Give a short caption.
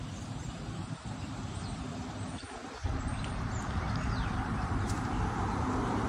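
Street traffic on a residential street.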